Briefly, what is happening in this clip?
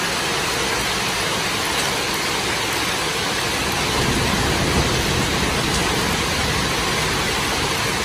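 Heavy rain pouring steadily, a dense even hiss.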